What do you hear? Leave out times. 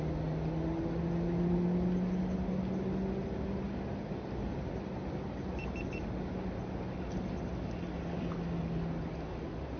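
An engine humming steadily in the background.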